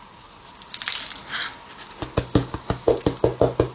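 Handling noise at a hobby table: a brief rustle of paper, then a quick run of about a dozen light clicks and knocks, some six a second, as the miniature terrain bases are picked up and moved.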